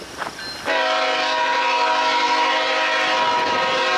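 Locomotive air horn starting suddenly about a second in and holding one steady chord of several notes.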